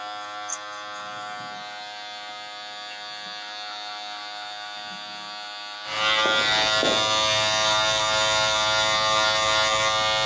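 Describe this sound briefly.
Cordless hair clipper buzzing steadily as it cuts short hair.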